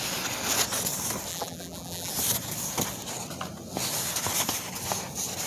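Classroom background noise: a rustling hiss that swells and fades every second or so, with scattered light clicks.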